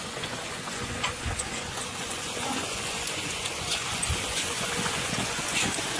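Cauliflower pakoras in gram-flour batter sizzling as they deep-fry in hot oil in a kadai: a steady bubbling hiss, with a few sharp clicks.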